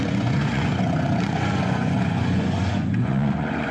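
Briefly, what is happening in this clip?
Engines of several front-wheel-drive demolition derby cars running and revving together, rising and falling in pitch as the cars move around the arena.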